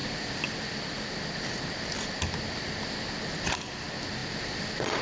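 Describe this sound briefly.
Automatic through-hole component insertion machine running.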